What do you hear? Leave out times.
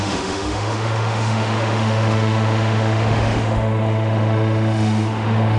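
Makita cordless battery lawnmower running as it cuts long, thick grass: a steady motor and blade hum with a hiss of cut grass. The pitch sags briefly and recovers several times as the blade meets denser grass.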